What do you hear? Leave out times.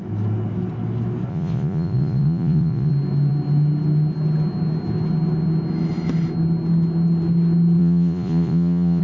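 Airbus A330-300's Rolls-Royce Trent 700 engines heard from inside the cabin, running at low power as the jet begins to taxi.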